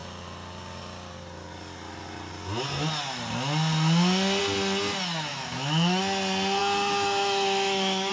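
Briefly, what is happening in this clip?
Two-stroke chainsaw cutting pruned branches into small logs. It drops to idle.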